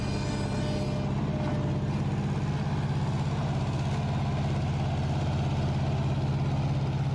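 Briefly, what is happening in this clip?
Old Bobcat skid steer's gasoline engine running steadily with a low rhythmic pulse. The engine is thought to be running on three cylinders, suspected to be a distributor fault (a missing reluctor).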